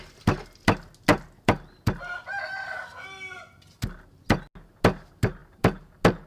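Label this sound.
knife chopping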